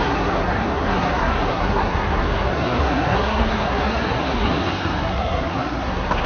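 Freightliner Class 70 diesel locomotive running as it approaches hauling a freight train of flat wagons, a steady low rumble that eases slightly in the second half, with two faint clicks near the end.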